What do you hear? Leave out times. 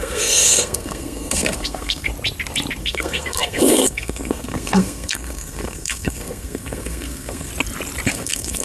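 Close-up eating sounds of a man eating rice noodles in green curry: wet chewing and slurping, with small clicks of a fork and spoon.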